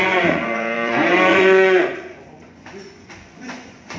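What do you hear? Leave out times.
Cattle mooing.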